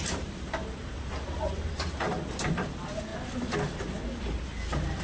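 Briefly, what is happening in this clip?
Scattered clicks and knocks of CPVC pipe and fittings being handled and pushed together.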